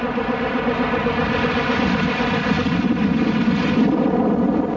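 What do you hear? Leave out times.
Engine and propeller of a Grumman Ag-Cat floatplane running steadily with a droning note. A rushing noise swells and fades a couple of times over it.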